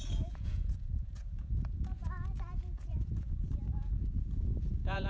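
Wind buffeting the phone's microphone, a steady low rumble, with footsteps on brick paving and faint voices; a child's voice rings out near the end.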